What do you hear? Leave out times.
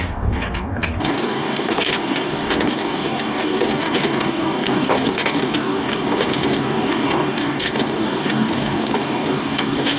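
Tiny plastic Jenga blocks clicking and tapping as they are set one by one on a hard table top and on each other, building a miniature tower: irregular light clicks.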